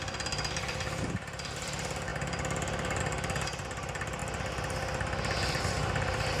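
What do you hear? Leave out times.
Down-the-hole pneumatic rock drill hammering through bedrock inside a steel pile pipe, driven by compressed air and water. It makes a steady, very rapid hammering, with the hiss of air and water blowing rock chips out of the top of the pile.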